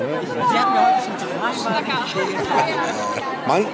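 Several people talking and chatting around the microphone in a large exhibition hall, without a single clear voice; a man begins to speak near the end.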